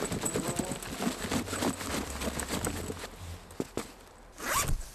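Nylon fabric and padding rustling and scraping as a padded camera insert is wrestled out of a backpack's main compartment, followed by two sharp clicks and a last short rustle.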